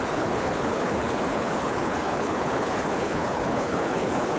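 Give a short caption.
Fast whitewater river rapids rushing past in a steady, unbroken wash of noise.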